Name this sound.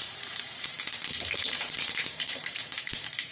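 frying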